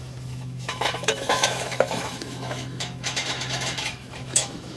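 Lit charcoal briquettes poured from a metal chimney starter into a smoker's charcoal basket, tumbling and clattering in a run of light clinks and knocks that starts about a second in, with a sharper knock near the end.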